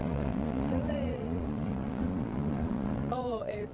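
City street traffic at an intersection: a steady rush of passing cars with a low engine drone through most of it, and a voice cutting in near the end.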